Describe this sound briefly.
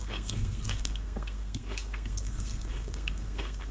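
Close-miked chewing and wet mouth sounds of eating creamy cheese gratin and cherry tomato, with many sharp clicks and smacks throughout. A steady low hum runs underneath.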